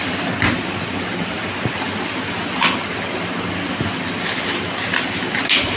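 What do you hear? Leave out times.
Cardboard phone packaging being handled: a few short, sharp taps and knocks, about four, as the yellow inner sleeve and white trays are lifted and set down, over a steady hiss.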